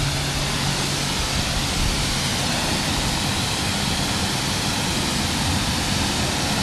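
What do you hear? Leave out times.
Kärcher K4 pressure washer running, its pump humming steadily under the hiss of the water jet spraying onto car bodywork and a wheel.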